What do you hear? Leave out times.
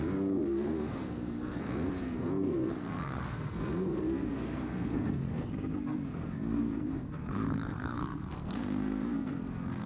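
Motocross dirt bike engine heard from on board while racing, its revs rising and falling constantly as the throttle is worked through the track.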